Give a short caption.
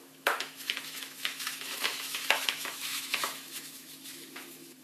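Plastic cling film crinkling and rustling as gloved hands handle wrapped portions of fish paste and set them into a plastic container.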